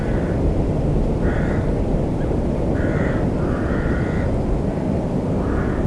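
Crows cawing, about five calls spaced a second or so apart, over a steady low rumble.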